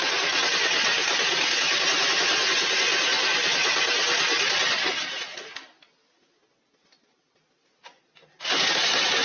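Electric jigsaw rigged to drive a hacksaw blade, running and sawing through steel square tube with a fast, even rasping rhythm. It winds down and stops about five and a half seconds in, two small clicks follow, and it starts up again about eight and a half seconds in.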